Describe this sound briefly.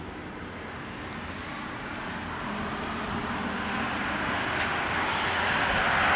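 Road traffic on the adjacent road.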